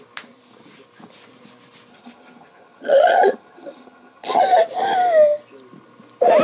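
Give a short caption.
A girl having a seizure cries out in high-pitched whimpering moans, three bouts.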